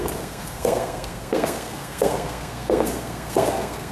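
Footsteps on a laminate floor: six steady steps, about two-thirds of a second apart.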